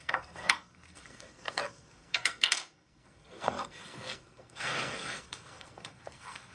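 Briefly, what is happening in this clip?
Scattered metal clinks and knocks.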